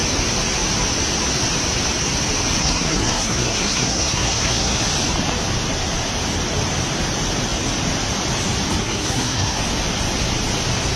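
Fast-flowing river water rushing steadily at the foot of a concrete spillway, churning white water.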